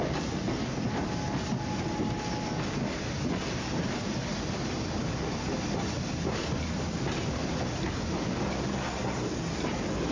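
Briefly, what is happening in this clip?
Steady, loud running noise in the cab of Peppercorn A1 Pacific steam locomotive 60163 Tornado under way: the engine working and the rattle of the moving footplate.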